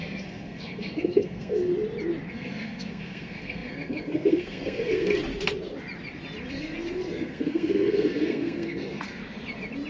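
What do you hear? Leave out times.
Pigeons cooing over and over in low, repeated phrases, with small birds chirping faintly behind.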